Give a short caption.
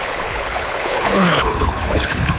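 A rain-swollen river rushing steadily, with water sloshing around a person wading in up to the thighs.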